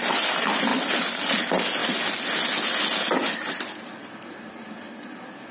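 Clear plastic wrapping crinkling and rustling as a phone charger is pulled out of it and out of its box. The crackling stops about three and a half seconds in.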